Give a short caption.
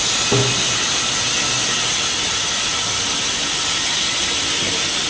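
Vertical band sawmill running while it cuts a log: a steady high hiss with a faint low hum underneath that comes and goes.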